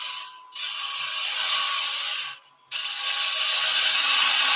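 Spindle gouge cutting a small tulipwood blank spinning at fairly high speed on a wood lathe, a steady hissing cut as a small dome is shaped. The cut breaks off briefly twice, about half a second in and again at about two and a half seconds.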